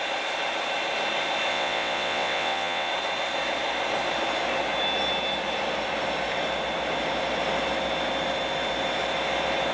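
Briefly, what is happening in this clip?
Diesel locomotive-hauled passenger train pulling out: a loud, steady engine drone with a steady whine on top.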